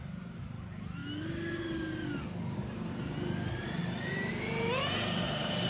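Twin electric ducted fans of a radio-controlled Freewing Eurofighter foam jet whining. The pitch swells and dips as the jet passes, then climbs sharply about four and a half seconds in as it pulls up into a steep climb, ending in a loud, high, steady whine over a low hum.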